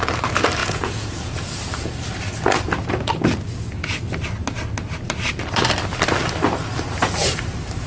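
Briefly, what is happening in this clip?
Paper sheet being peeled off a vinyl paint stencil and crumpled by hand.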